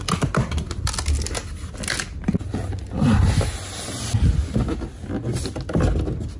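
Cardboard box being opened by hand: flaps and packing tape pulled apart, with cardboard scraping and knocking and the polystyrene foam insert rubbing. A longer tearing rasp comes about halfway through.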